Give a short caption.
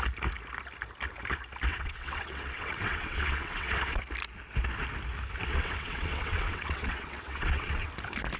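Whitewater rapids rushing and splashing around a kayak, heard up close from the bow. A steady roar carries many sharp splashes and paddle strokes, over a low rumble of water buffeting the boat.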